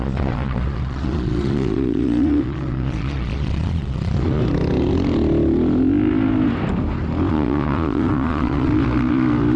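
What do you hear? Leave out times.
Motocross bike engine revving hard at racing speed, heard from the rider's own bike. Its pitch rises and falls with throttle and gear changes.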